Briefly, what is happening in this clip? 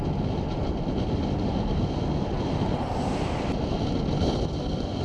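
Steady wind rushing over the microphone of a camera on a moving road bicycle, mixed with tyre noise on tarmac: a loud, even rumble.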